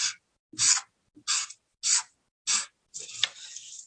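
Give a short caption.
Black marker drawing on paper.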